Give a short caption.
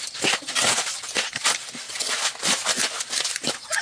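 Steel shovel scraping and chopping through a wet sand mix on a hard ground, in repeated, irregular strokes while the mix is being turned.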